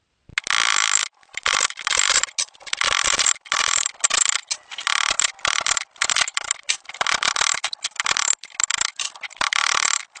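Copper pipe pieces being squeezed flat with pliers on a steel block: a rapid run of short, irregular metallic squeaks and scrapes starting about half a second in.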